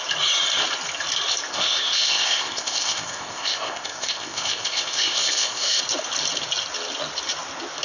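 Seawater splashing and sloshing against a small outrigger boat's hull and outrigger, steady throughout, with a few brief knocks.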